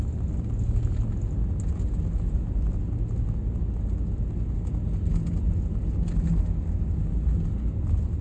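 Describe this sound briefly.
Jet airliner rolling along the runway after landing, heard from inside the cabin.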